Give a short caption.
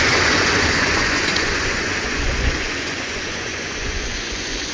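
Water rushing over an ice-coated waterfall in a half-frozen mountain stream.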